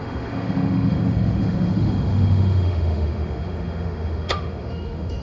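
Low engine hum of a passing motor vehicle that swells and then fades, with one sharp click about four and a half seconds in.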